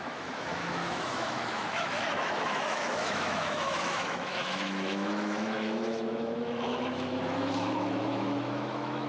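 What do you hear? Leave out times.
Audi RS6's twin-turbo V8 running hard on a race track: the engine note climbs in pitch under acceleration.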